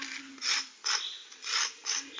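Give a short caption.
Sidewalk chalk scraping on concrete paving stones as a tree is drawn, in a series of short strokes.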